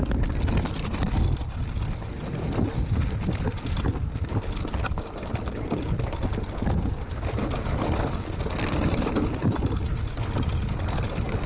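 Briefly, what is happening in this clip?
Mountain bike riding downhill over a stony, grassy singletrack: wind buffets the microphone over a low rumble of tyre noise, with a steady run of small knocks and rattles as the bike goes over stones.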